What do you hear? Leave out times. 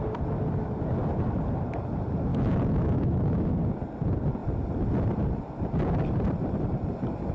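Wind buffeting the camera microphone.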